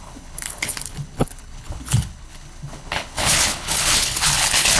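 A few light clicks and a knock, then a bag being handled and crinkled from about three seconds in, the rustling growing louder.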